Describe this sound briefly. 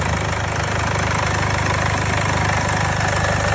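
Mercedes OM651 2.1-litre four-cylinder diesel idling steadily on its first run after a new inlet manifold is fitted.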